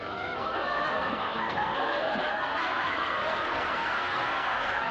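Studio audience laughing together, a dense, continuous crowd laugh that swells during the first second and then holds steady.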